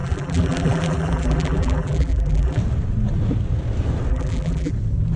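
Heavy storm rain and wind beating on a car's roof and windshield, heard inside the moving car, over a steady low rumble from the car. The rain hiss is strongest in the first couple of seconds and eases toward the end.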